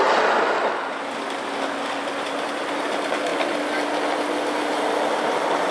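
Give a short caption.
Ride-on miniature train rolling along its track: a steady rolling noise of wheels on rail with a faint low hum.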